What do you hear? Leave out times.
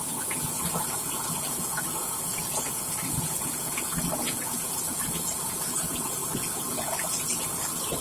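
Kitchen tap running steadily into a sink.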